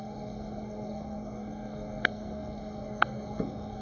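Steady low electrical-sounding hum, with two short sharp clicks about a second apart just past the middle.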